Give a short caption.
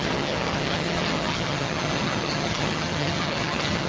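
Narrow-gauge Neral–Matheran toy train running, heard from inside a coach.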